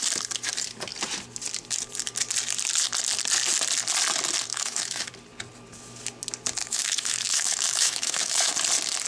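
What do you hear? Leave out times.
Foil trading-card packs being torn open and their wrappers crinkled by hand, with packs and cards handled on a table.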